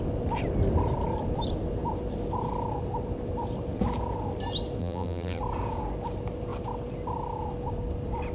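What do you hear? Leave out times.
Outdoor bush ambience.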